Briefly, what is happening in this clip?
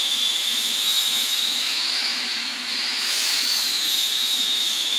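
Nitrogen purge gas flowing through the freshly brazed copper line.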